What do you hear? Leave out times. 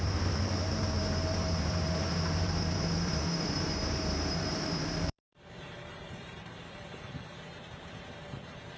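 Heavy diesel engine of a multi-axle girder transporter running steadily as it carries a precast concrete box girder.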